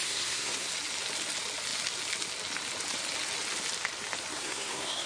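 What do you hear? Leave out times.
Fat melting on a flat metal pan over charcoal with a low sizzle.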